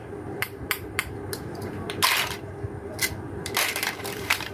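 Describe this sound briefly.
Plastic toy fruit and vegetable pieces clicking and tapping as hands handle them and press the halves together.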